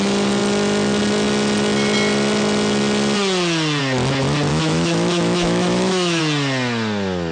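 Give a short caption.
ECHO YE46 brush cutter's two-stroke engine (42 mm piston) revving from idle to full throttle, holding a steady high pitch at about 12,300 rpm on the tachometer.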